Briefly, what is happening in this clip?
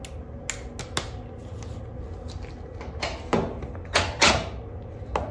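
Metal clicks, clinks and scrapes of bolts and a hand tool being worked into a rear differential brace.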